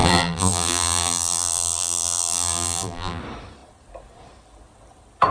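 Kitchen tap running for about two and a half seconds and then shut off suddenly, after a short clatter at the start. Near the end, two sharp knocks as a ceramic plate is set down on the counter.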